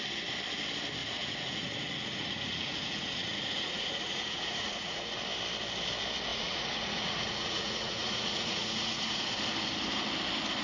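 A Mil Mi-8-family military transport helicopter flying low overhead, its turbine engines and rotor making a steady loud noise with a high whine over a low rumble. Near the end the sound cuts abruptly to a thinner engine noise with less rumble.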